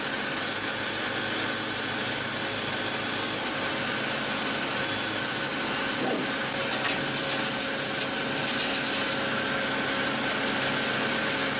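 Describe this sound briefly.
Laser cutter running while it cuts through thin metal plate: a steady whooshing hum from its fans and air assist, with a few high steady whines and occasional faint ticks.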